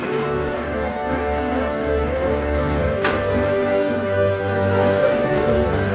Spreetunnel, Berlin Friedrichshagen - accordion player, pedestrians
tunnel below river Spree, pedestrians and cyclists crossing, tunnel ambience, an old man playing the accordion
(Sony PCM D50, Primo EM172)